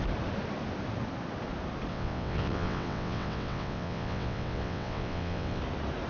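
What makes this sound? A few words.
ambient noise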